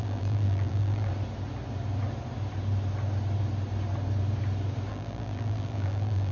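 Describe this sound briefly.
Brastemp Luxo Linea Venezia 4 kg top-loading washing machine (BLK24Z16) running through its wash cycle with a steady, continuous low hum.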